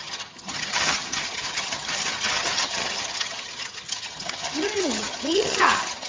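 Plastic snack packets crinkling and rustling as a large multipack bag of Arnott's Shapes is pulled open and a small inner packet is taken out and handled. A short vocal sound rises and falls near the end.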